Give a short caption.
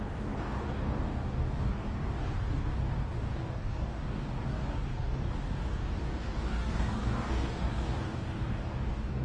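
City street traffic noise: a steady rumble of cars and engines.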